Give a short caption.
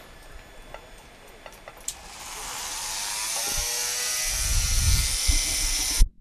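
Small electric rotary tool fitted with a diamond burr spinning up.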